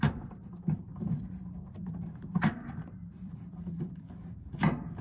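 Plastic clips of a new outer weatherstrip on a Toyota pickup's door snapping into their holes along the top of the door: three sharp snaps about two seconds apart, with fainter clicks between.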